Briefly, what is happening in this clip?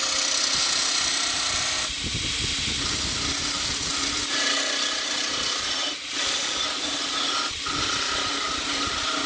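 Belt grinder running with a stainless san mai steel billet pressed against the moving belt, a steady grinding hiss with a few short dips in the sound.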